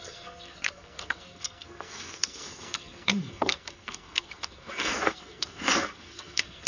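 Close-up eating sounds of a man gnawing a big braised bone: wet lip smacks and clicks, with loud slurps as he sucks meat and juice off it, about four and a half and five and a half seconds in and again near the end.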